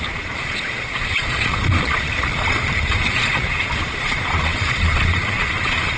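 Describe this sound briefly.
Kayak paddle strokes in calm seawater.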